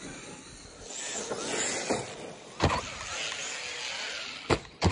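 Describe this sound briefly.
Brushless motor of an Arrma Granite 3S BLX RC monster truck whining, rising and falling in pitch as the truck speeds up and slows, over and over. Many sharp thumps and knocks are scattered throughout.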